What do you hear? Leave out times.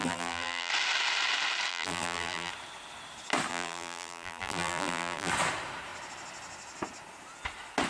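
Aerial fireworks shells bursting overhead: a string of sharp bangs, some coming in quick clusters of two or three, with longer stretches of hissing noise between them.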